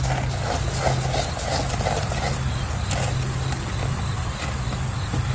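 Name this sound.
horse hooves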